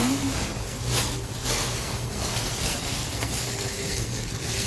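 Soft rustling handling noises over a steady low hum, with a few brushy strokes about a second in and shortly after.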